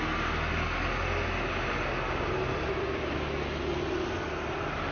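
JCB backhoe loader's diesel engine running steadily as the machine drives along. The sound cuts off suddenly near the end.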